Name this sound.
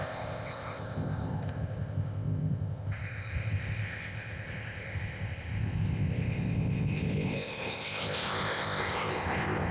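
jet airliner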